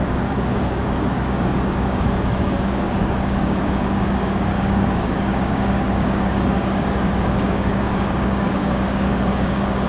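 Steady low diesel drone of the Argo Sindoro passenger train at the platform, one unchanging pitch with no clanks or horn.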